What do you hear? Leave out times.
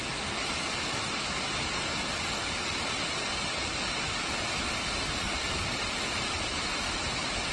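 Stream water pouring over a low concrete weir: a steady, loud rush of falling and churning white water.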